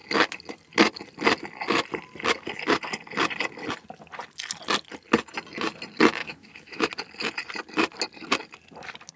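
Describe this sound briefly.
Close-miked eating of pork gukbap: wet chewing of broth-soaked rice and pork, with the spoon scraping and clicking against the ceramic bowl, in a dense run of irregular clicks and wet sounds.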